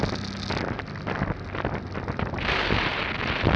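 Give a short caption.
Motorcycle engine running while riding, with heavy wind buffeting on the microphone.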